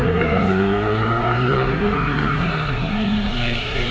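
Motorcycle engine of a 2015 Yamaha FZ-07, a parallel twin with an Akrapovič exhaust, pulling under throttle. Its pitch climbs steadily for about two seconds, then falls away for the last second or so as the revs drop.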